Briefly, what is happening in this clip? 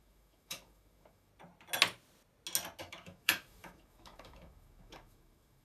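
A ratchet wrench clicking in irregular bursts as it turns the screw of a bearing extractor, drawing a crankshaft bearing out of a moped engine case.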